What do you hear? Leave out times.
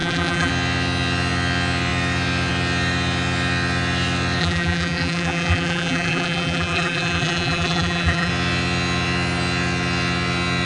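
Tormach PCNC 1100 CNC mill running a steady milling cut in metal stock, its spindle drive giving an even hum with a whine above it.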